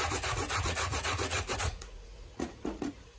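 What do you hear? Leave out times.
Raw carrot grated on a flat stainless-steel grater.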